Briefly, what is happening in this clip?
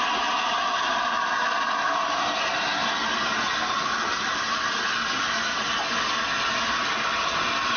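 LNER A3 Pacific steam locomotive 60103 Flying Scotsman and its coaches arriving at a platform.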